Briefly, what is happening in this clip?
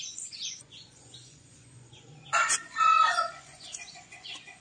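A rooster crowing.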